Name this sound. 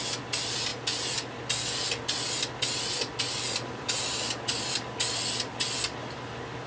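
spray can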